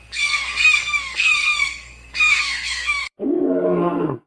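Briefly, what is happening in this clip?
A run of animal calls.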